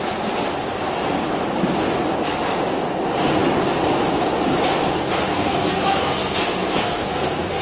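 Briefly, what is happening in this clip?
Pullman-Standard R46 subway car running through a tunnel, heard from inside the car: a steady rumble of steel wheels on rail with scattered clicks at rail joints.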